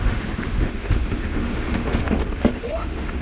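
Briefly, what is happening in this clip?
Mountain bike riding down a dirt singletrack: a steady rush of tyres on dirt and wind, with many small rattling clicks from the bike.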